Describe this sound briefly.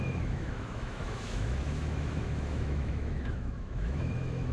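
A 4x4 vehicle's engine running under load as it drives, its low hum shifting up and down in steps, with a thin high whine that slides in pitch now and then.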